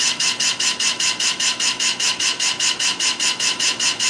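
3.5-inch floppy drive spinning and reading a boot disk, making a rhythmic scraping swish about five times a second that sounds unhealthy.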